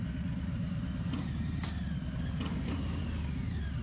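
Harley-Davidson V-twin motorcycle engine idling with a steady, pulsing low beat, with a few sharp clicks between about one and a half and two and a half seconds in.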